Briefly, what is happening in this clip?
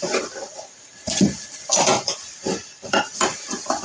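A butter knife clicking and scraping against the metal lid of a pull-top tin can, prying it open after the pull-tab broke off. Irregular light clicks and scrapes, a few of them louder.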